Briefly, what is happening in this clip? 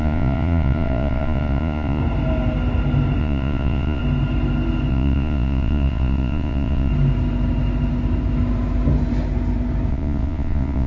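Dubai Metro Red Line train running along the track.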